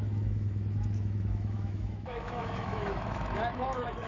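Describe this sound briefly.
A V8-engined custom motorcycle trike running at a steady idle.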